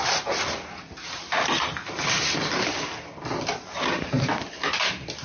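A few scattered light clicks and small knocks with soft rustling as a string of LED fairy lights is handled and laid along a shelf.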